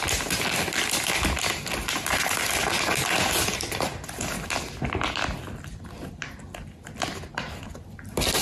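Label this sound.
plastic packaging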